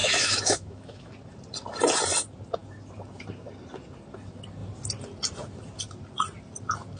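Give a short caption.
A person eating cooked meat.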